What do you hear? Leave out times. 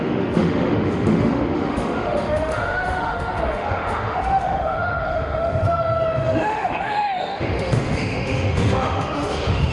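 Handball match in an echoing sports hall: a handball bouncing on the court floor and indistinct shouts of players.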